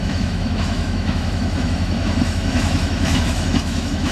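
Diesel locomotives of a short local freight running as they shove a caboose along the track, a steady low engine drone with a fast pulse. Wheels click over rail joints, with a cluster of clicks about three to four seconds in.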